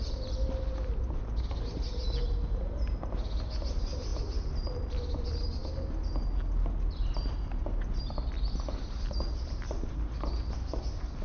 Walk at sunrise through Blumenthalstraße. Birds, a pedestrian, a bicycle passing, pupils meeting in front of a school.
Cologne, Germany, January 2014